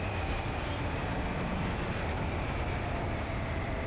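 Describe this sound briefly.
Motorcycle running steadily on the road, engine under heavy wind and road noise.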